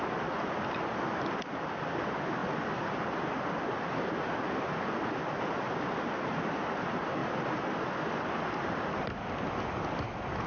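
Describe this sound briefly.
Stream water rushing steadily over rocks, with a few faint clicks.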